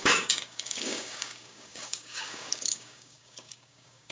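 A replacement oil-burner motor being handled and shifted into place: metal clunks and scraping, loudest in the first second and a half, with a few small clicks near the three-second mark over a steady low hum.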